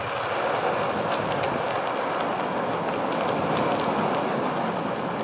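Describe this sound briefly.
Steady rushing noise of a Onewheel Pint rolling over pavement: tyre noise mixed with wind on the action-camera microphone, with a few short thumps from bumps along the way.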